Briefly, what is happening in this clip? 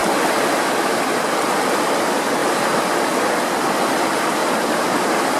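Kirowa Woda, a Tatra mountain stream, rushing over rocks in shallow white-water riffles: a steady, even rushing with no breaks.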